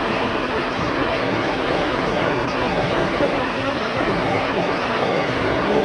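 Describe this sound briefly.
Steady rushing roar of copper-smelter works, with a faint underlying hum, while molten slag runs from the pouring ladle into a cast-iron slag wagon.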